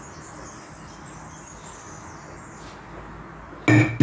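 Low room tone with faint high-pitched chirping, then one sharp knock just before the end as a glass spice jar is handled on the counter.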